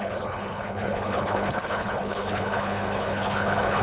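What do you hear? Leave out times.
A twist drill squealing as it cuts into a spinning brass workpiece on a lathe, enlarging a 5 mm pilot hole, over the lathe's steady motor hum.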